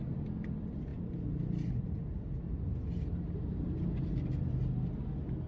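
Steady low rumble of a car idling, heard inside the cabin, with a few faint paper rustles as an invitation is handled.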